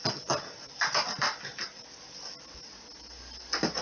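A few short scuffs and taps of a cat's paws and claws on a cardboard slide: one pair near the start, a cluster about a second in, and another near the end.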